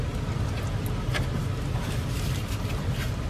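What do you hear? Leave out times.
A steady low background rumble, with a few faint scrapes and taps of a putty knife spreading wet sand-and-cement mortar over a form.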